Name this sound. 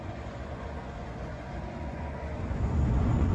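vehicle engine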